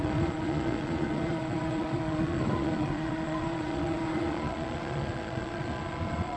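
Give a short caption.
Electric motor and propeller of a Bixler 3 RC plane running steadily in flight, heard from a camera mounted on the plane.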